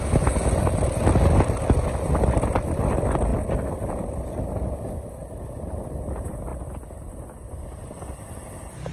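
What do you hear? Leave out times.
A vehicle on the move.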